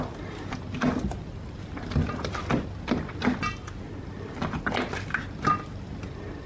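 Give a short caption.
Runny, watery homemade slime being squeezed, poked and stretched by hand: irregular wet squelches and sticky pops, about a dozen scattered through.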